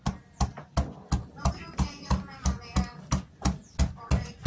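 Mallet knocking on the handle of a 12 mm half-round carving gouge, about three sharp knocks a second, driving the gouge along a channel in the wood.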